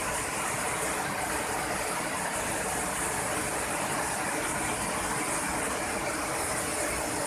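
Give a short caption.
Steady rush of a shallow river flowing over rocks and small rapids.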